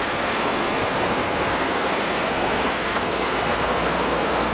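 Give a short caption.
The swollen Godavari River in flood, its floodwater rushing with a steady, even noise.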